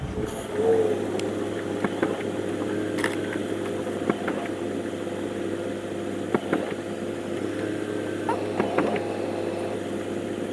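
Car idling, heard from inside the cabin: a steady low hum that settles in about half a second in, with a few small clicks and knocks, as the car creeps forward a short way.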